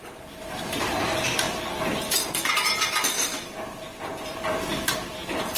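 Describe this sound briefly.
Metal-forming press with a single die running: repeated metallic clinks and clanks of steel parts being formed and dropping out, coming in waves with short lulls, over a steady machine hum.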